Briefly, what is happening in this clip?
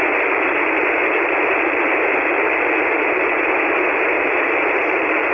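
Steady hiss of band noise from a ham radio receiver on 40-metre single sideband with no station transmitting, held to the narrow voice passband of the receiver.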